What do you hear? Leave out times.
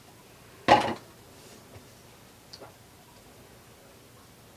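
Scattered light knocks and clicks of craft tools handled on a table, a water brush set down and a paintbrush picked up.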